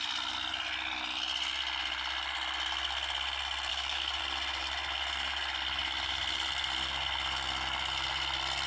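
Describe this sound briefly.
Four-wheel-drive farm tractor's diesel engine running steadily as it pulls a disc harrow through the soil.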